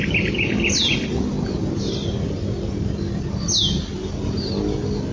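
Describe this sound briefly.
Oriental magpie-robins (kacer) calling.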